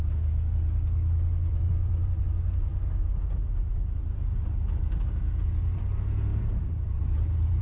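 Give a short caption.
Old GM squarebody pickup's engine running hard, heard from inside the cab, with the cab rattling and creaking over the rough dirt track.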